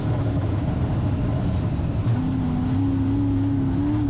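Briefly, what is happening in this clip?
Dirt-track stock car's engine heard from inside the cockpit at racing speed, running between about 4,800 and 5,900 rpm.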